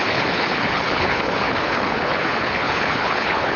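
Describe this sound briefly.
Electric motor and propeller of a Skywalker FPV model plane, recorded onboard under heavy wind rush.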